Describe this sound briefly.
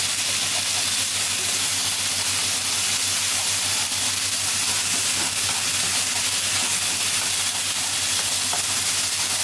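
Minced meat sizzling in oil in a frying pan, a steady hiss.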